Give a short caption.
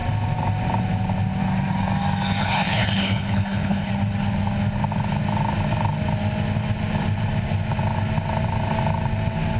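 1994 Mazda Miata's 1.8-litre four-cylinder engine under hard acceleration on track, heard from inside the cabin.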